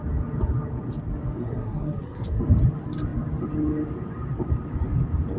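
Steady road and engine rumble inside the cabin of a 2011 Acura TL cruising at highway speed.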